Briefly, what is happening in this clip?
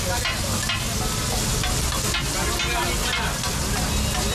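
Metal spatula scraping and clinking on a large flat iron griddle as chopped onion and egg fry in sizzling oil.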